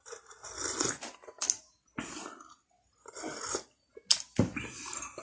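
Close-up mouth sounds of a person sipping from a cup and chewing, irregular wet slurps with a few sharp clicks, stopping abruptly at the end.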